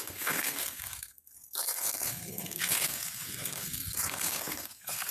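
Footsteps crunching through dry leaf litter and twigs, with leaves and scrub crackling and rustling in irregular bursts. There is a short lull about one and a half seconds in.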